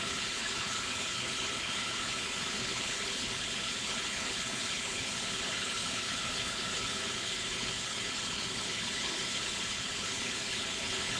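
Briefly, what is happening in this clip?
Hovair air-beam lifting system running under load: a steady, loud rush of compressed air escaping from beneath the inflated beams, with a few steady tones mixed into the hiss.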